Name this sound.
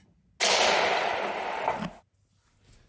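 rubber chicken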